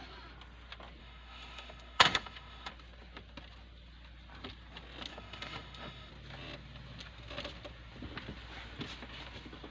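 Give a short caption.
Scattered sharp clicks and knocks as the truck's plastic dashboard trim panel and wiring are handled.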